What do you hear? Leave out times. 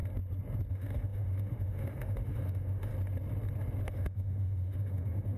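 Steady low rumble of wind and rolling road vibration, picked up by a camera mounted on the seat post of a bicycle riding along a concrete path. It holds an even, loud low hum with no pauses.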